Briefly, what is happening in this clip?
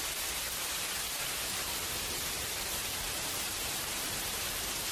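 Steady recorded rain.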